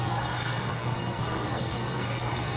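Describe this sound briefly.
Keikyu 600 series electric train standing at the platform, its equipment giving a steady low hum with faint high whines.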